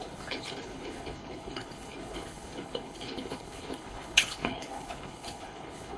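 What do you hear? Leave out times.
Plastic fork and wooden spoon clicking and scraping against a glass bowl of ramen, mixed with close wet eating sounds. The clicks come irregularly, and one sharp clink late on is the loudest.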